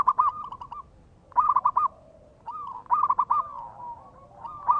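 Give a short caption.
Zebra dove cooing loudly: a series of short, rapidly pulsed trilling coos at one steady pitch, coming in groups with pauses.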